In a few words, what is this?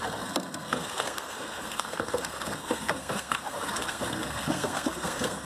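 pouring water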